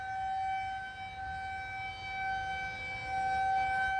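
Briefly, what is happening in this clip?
Nuclear-plant outdoor warning siren sounding a test: one steady, obnoxiously loud high tone that does not rise and fall in pitch.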